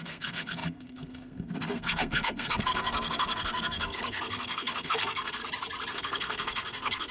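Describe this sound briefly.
Handsaw cutting by hand into a squared timber post: a fast, steady rasp of saw strokes through the wood, broken by a few short pauses.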